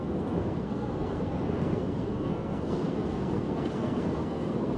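KONE traction elevator car travelling in its shaft: a steady rumble, with a few faint ticks about three to four seconds in.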